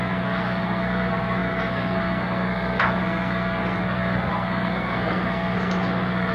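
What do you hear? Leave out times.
Boat's engine running slowly, a steady low hum with a faint higher whine over it, as the boat comes in toward a landing ramp.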